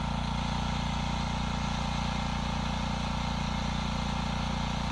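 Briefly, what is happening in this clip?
Husqvarna 545D walk-behind tiller engine running steadily while its rotary tines dig into hard, compacted red soil.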